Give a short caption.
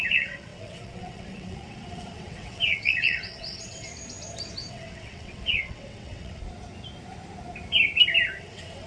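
Birds calling.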